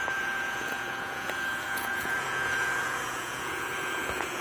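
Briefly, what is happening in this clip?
Steady whine and rush of a small electric blower motor running on a homemade wood gasifier system.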